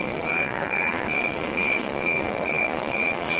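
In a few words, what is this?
cricket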